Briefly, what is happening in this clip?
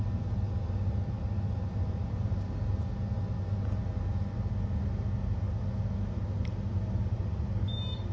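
Interior running noise of a Queensland Rail NGR electric multiple unit slowing into a station: a steady low rumble with a faint falling whine of the electric traction drive as it brakes.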